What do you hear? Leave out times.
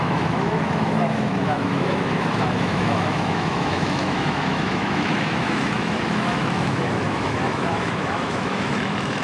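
A pack of pure stock race cars circling a short oval, their engines blending into a steady, dense drone that holds at the same level throughout.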